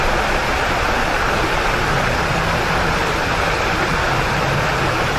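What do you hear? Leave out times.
Small waterfall on a river offshoot stream: water rushing and splashing over a low rocky ledge in a steady wash of noise.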